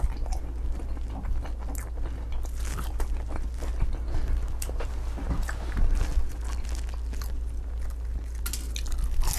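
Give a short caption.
Close-up chewing and crunching of fried chicken wings and crinkle-cut french fries, with many small crackles and mouth clicks.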